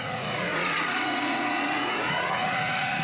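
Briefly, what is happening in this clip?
A 700-size nitro radio-controlled helicopter flying aerobatics: its engine and rotor whine sweeps up and down in pitch again and again as it swoops and passes.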